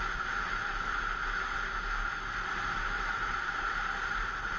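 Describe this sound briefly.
Steady wind rush and engine drone heard from a camera mounted on a vehicle cruising at an even speed; the pitch holds level throughout, with no revving or gear changes.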